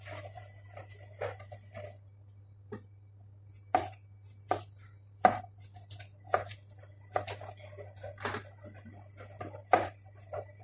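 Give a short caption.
Kitchen knife cutting peeled potatoes on a plastic cutting board.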